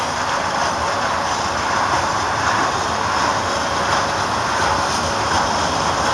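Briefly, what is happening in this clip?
Freight cars of a mixed freight train, boxcars and tank cars, rolling past: a steady noise of steel wheels running on the rails.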